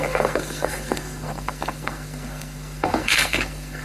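Handling noise from the opened cassette deck being held and moved: light clicks and taps, then a short clatter about three seconds in.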